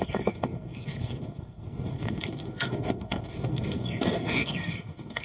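Irregular clicks and scrapes as needle-nose pliers and a plastic panel tool squeeze and pry a plastic wiring-harness anchor clip against a car seat's metal frame. The sharpest clicks come about four seconds in and just before the end.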